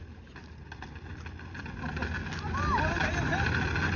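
Electric kick scooter rolling toward the listener over rough asphalt, a low rumbling hum that grows steadily louder as it nears, with a steady whine coming in late. Faint voices are heard briefly about three seconds in.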